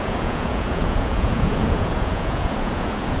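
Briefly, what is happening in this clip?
Surf breaking and washing up a sandy beach, a steady hiss that swells and eases slightly, with wind rumbling low on the microphone.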